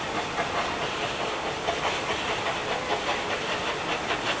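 Steam train running on the rails: a steady rushing noise with many faint rapid clicks.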